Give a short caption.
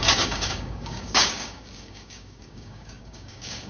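Wire-basket shopping carts clanking as one is pulled free from a nested row.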